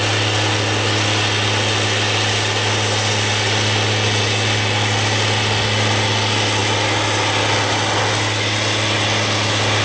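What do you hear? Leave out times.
Crawler crane's diesel engine running steadily as the crane travels on its tracks: a constant low drone.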